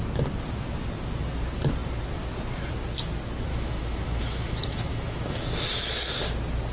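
A man breathing while smoking a cigarette: two short breathy rushes a second apart near the end, with a few faint clicks before them, over a low steady room hum.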